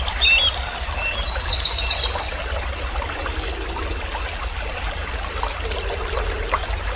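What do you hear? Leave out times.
Forest birds singing in two long bouts of rapid, high trilled phrases, with a few short chirps between them, over a faint steady stream.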